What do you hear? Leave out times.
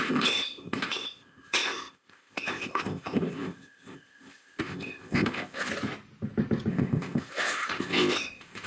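Steel square tubing handled on a wooden workbench: irregular clinks and knocks as pieces are set down and shifted, with rubbing and scraping on the metal in between.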